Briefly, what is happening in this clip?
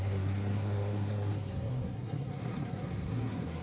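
A large farm machine's diesel engine running under load, its pitch rising and falling several times.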